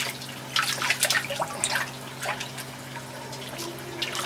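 Rainbow trout yearlings splashing at the surface of an aquaponics tank in a feeding frenzy: a burst of quick splashes and slaps that thins out midway and picks up again near the end, over a steady low hum.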